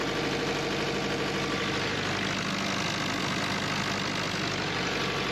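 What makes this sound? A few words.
pump engine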